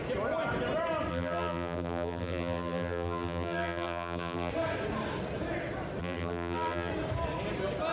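Indistinct shouting from several voices, coaches and spectators calling out to youth wrestlers, with dull thumps underneath.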